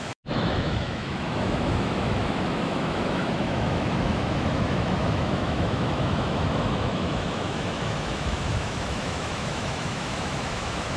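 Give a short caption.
Blakiston Falls: a waterfall rushing steadily down a rock gorge.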